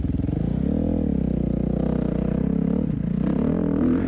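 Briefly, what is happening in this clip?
Dirt bike engine heard from the rider's seat, its pitch rising and falling over and over as the rider works the throttle.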